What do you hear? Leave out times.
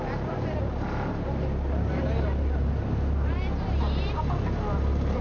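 A steady low engine drone with people's voices over it. The drone changes pitch suddenly a few times.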